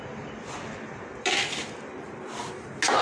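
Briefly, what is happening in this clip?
Metal spatula scraping against a large aluminium pot while stirring a dry, crumbly mixture of roasted semolina and sugar.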